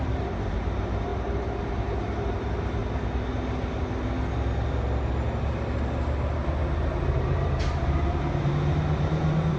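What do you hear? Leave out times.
A bus's natural-gas Cummins Westport B Gas Plus engine and Allison transmission heard from inside.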